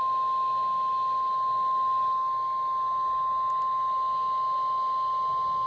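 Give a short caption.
Weatheradio Canada warning alarm tone through a Midland weather radio's speaker.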